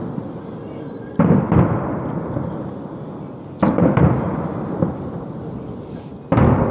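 Daytime firework bombs bursting in the air. There are three volleys about two and a half seconds apart, each of two or three sharp bangs in quick succession. Each volley's rumbling echo dies away over about a second.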